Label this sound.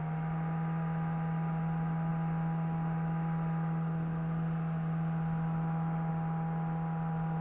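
outboard motor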